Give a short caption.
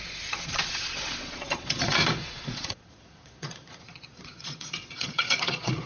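Metal chassis and parts of a Commodore 8250LP disk drive being handled and taken apart by hand: faint scattered clicks, scrapes and rattles.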